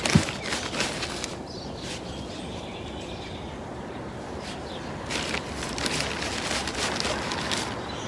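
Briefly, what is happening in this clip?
Plastic bag of manure rustling and crinkling in three spells as handfuls are scooped out into pots.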